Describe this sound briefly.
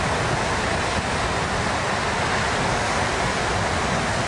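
Steady rush of breaking ocean surf mixed with wind on the microphone.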